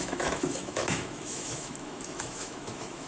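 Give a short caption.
A cardboard carton being opened by hand: its sealing tape slit, flaps pulled back and the inner packing handled, making a string of irregular scrapes, rustles and knocks.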